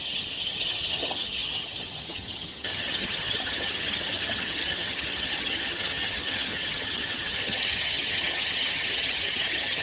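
Shallow creek running over stones: a steady rushing of water that steps up louder about two and a half seconds in.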